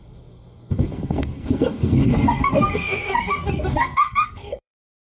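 A person laughing, a run of short rising laughs that starts about a second in and cuts off suddenly near the end.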